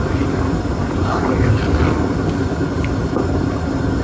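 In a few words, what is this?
stirring spoon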